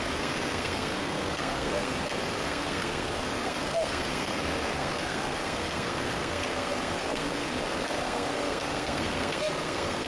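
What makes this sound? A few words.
camcorder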